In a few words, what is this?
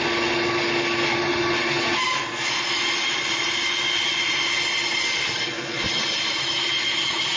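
band saw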